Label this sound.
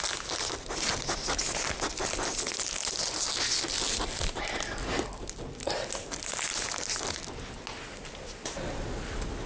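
plastic wrapper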